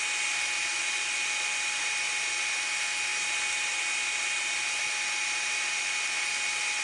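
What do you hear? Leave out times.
Steady background hiss with a faint, thin, steady high whine in it, unchanging throughout.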